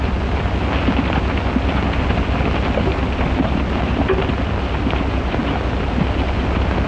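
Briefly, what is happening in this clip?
Hoofbeats of a group of horses galloping over dry ground: irregular thuds and knocks over a steady hiss and low hum.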